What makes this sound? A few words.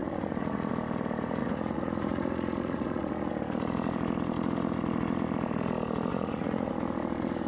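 chainsaw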